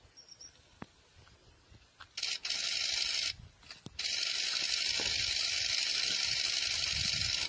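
Spotted hyena tearing and chewing at a live impala, heard as soft rubbing, scraping and low thuds. A loud, steady high hiss comes in about two seconds in, breaks off briefly, returns, and cuts off suddenly near the end.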